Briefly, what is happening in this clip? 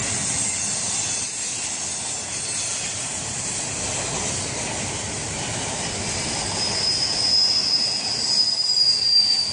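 Double-stack container cars of a freight train rolling past close by: a steady rumble and wheel clatter on the rails.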